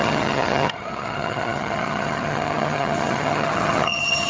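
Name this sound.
siren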